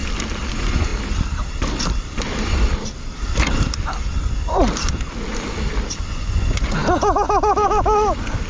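Mountain bike riding down a dirt trail: steady wind rumble on the microphone, tyres on dirt and the bike rattling over bumps. Near the end there is a brief warbling squeal.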